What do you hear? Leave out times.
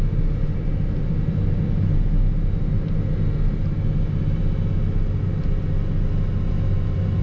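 Engine of a snow-plowing machine running steadily under a low drone, with a thin whine that wavers slightly in pitch.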